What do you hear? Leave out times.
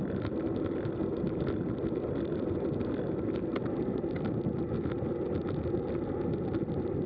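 Steady wind rush on the microphone of a camera mounted on a road bike at cycling speed, mixed with the hum of the tyres on asphalt.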